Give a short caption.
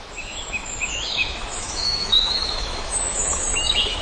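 Birds chirping and calling in many short high notes over a steady outdoor hiss.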